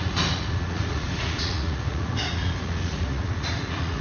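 Steady low rumble of a commercial kitchen range and extraction hood, with short metallic scrapes and clinks every second or so as a long-handled utensil stirs in a pot.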